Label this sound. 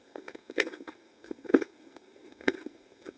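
embroidery needle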